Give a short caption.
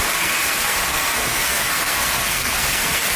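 Steady rain falling on forest vegetation, an even hiss of many drops.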